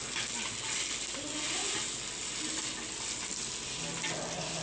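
Fish shallow-frying in oil on a dosa pan, a steady sizzle, with a few sharp clicks and scrapes of a steel spatula as the fried pieces are lifted out.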